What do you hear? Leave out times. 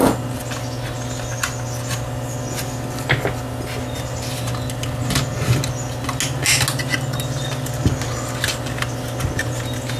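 Scattered clicks and taps of small plastic and metal parts as a Sony CCD-TR81 Hi8 camcorder is taken apart by hand and its circuit boards lifted out.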